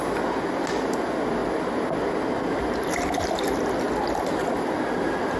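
Water poured from a plastic bottle into a glass pitcher, splashing for a second or so about two and a half seconds in, after two light clicks from handling the bottle. A steady room hiss lies under it.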